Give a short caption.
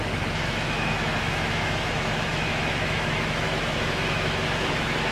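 Semi truck's diesel engine running, heard from inside the cab.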